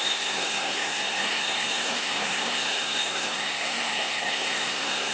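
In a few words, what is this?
hair dryer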